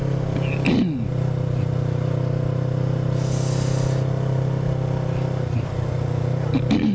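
Motorcycle engine running steadily under way in traffic, a continuous low hum. Two brief falling sweeps come about half a second in and again near the end, and a short hiss sounds around the middle.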